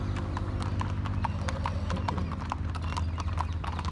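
Hooves of several horses walking on a paved road: an irregular clip-clop of many overlapping sharp hoofbeats, over a low steady hum.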